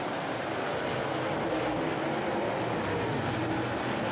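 A field of dirt modified race cars racing on a dirt oval, their engines blending into one steady drone.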